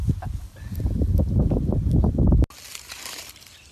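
Outdoor noise, a heavy low rumble with many short rustles and knocks, that cuts off abruptly about two and a half seconds in, leaving a much quieter open-air background.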